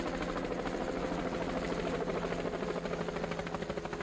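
Helicopter flying past with a rapid, steady chop of its rotor blades over the steady hum of the engine, swelling slightly and then easing off a little near the end.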